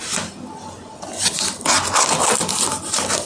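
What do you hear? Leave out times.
Packing tape being peeled and torn off a cardboard shipping carton, in irregular ripping rasps, with cardboard rustling and scraping between pulls.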